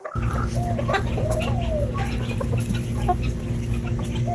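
Chickens clucking: a couple of rising-and-falling calls, each about a second long, over a steady low hum, with a sharp click about half a second in.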